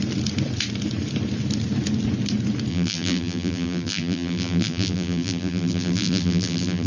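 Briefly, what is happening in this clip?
Continuous crackling: irregular sharp clicks and pops over a steady low rumble.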